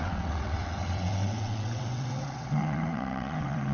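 Ferrari GTC4Lusso engine accelerating hard as the car pulls away, its note climbing steadily, with a sudden jump in loudness a little after two and a half seconds in.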